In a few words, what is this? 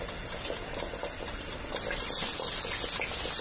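frying oil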